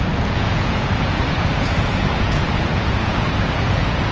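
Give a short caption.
Steady, unbroken rush of water from the Rhine Falls, a large river waterfall.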